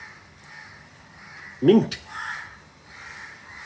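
Crows cawing faintly in the background, a soft call about once a second.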